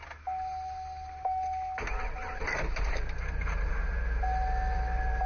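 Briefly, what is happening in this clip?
A few sharp clicks, a thin steady whine as the ignition comes on.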